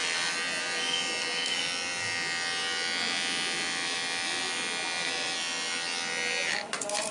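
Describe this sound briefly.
Cordless electric pet clipper running with a steady, fairly quiet hum while trimming the fur between a dog's paw pads.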